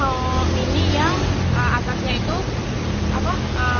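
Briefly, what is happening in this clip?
Speech, apparently a woman talking, over a steady low rumble, likely from vehicle traffic or an engine.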